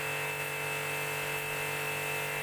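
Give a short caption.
High-pressure sprayer pump running steadily with a constant whine, and the hiss of its fine water jet spraying across a concrete floor.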